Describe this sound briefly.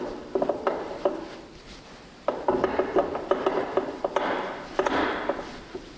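Differential carrier and its bearing races being worked by hand into a Dana 30 axle housing: metal-on-metal clunks and scraping.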